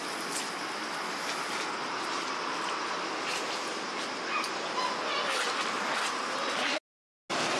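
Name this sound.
ambience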